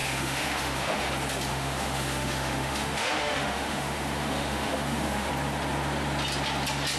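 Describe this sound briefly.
Excavator's diesel engine running steadily with a deep hum while an MTCR 04 hydraulic demolition shear crunches through reinforced concrete, with scattered short cracks as the concrete breaks.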